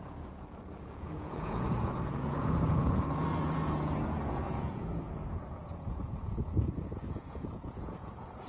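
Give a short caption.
Mitsubishi Fuso truck's freshly rebuilt 6D14 inline-six diesel idling steadily, with a few short air hisses.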